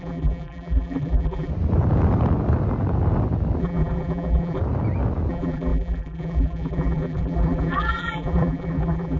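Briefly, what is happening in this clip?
Strong, gusty wind buffeting a phone's microphone in surges.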